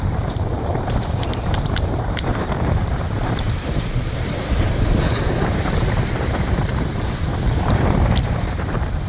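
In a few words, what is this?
wind and surf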